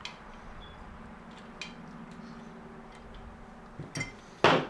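Light metallic clinks and taps as a Honda A4RA transmission valve body and its small steel valves are handled and worked with a pick: a few scattered clicks, the loudest near the end, over a faint steady hum.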